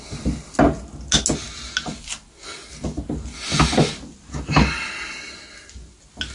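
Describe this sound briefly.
Small bolt croppers squeezing and chewing at an Otto Lock's strap in several bouts: irregular clicks, creaks and crunches from the jaws and pivots.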